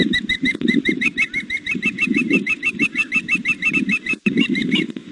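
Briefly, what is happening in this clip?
Osprey calling.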